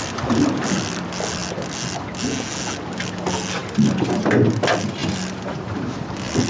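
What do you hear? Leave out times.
Wind buffeting the microphone on an open boat at sea, over the steady low hum of the boat's engine running.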